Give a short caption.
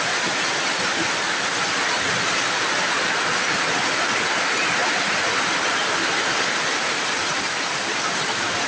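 Heavy rain pouring steadily onto paving, leaves and roofs: a dense, even hiss of falling water.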